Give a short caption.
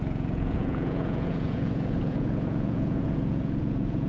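Motorboat engine running steadily at an even speed as the river boat travels.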